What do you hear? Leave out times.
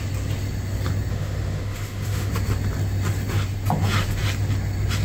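Plastic slotted spatula and fingers turning and pressing flatbreads in a nonstick frying pan: irregular light knocks, taps and scrapes against the pan, over a steady low hum.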